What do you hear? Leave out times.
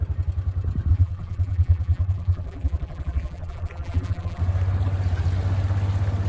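Small off-road vehicle's engine running steadily as it drives over wet grass.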